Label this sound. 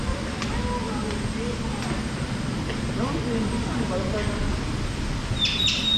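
bird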